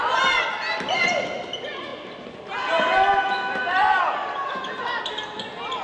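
Live basketball game sound in a large gym: the ball dribbling on the hardwood and sneakers squeaking, with players' and coaches' voices calling out.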